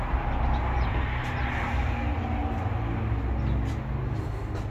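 Outdoor background sound: a steady low rumble with a few faint, short chirps.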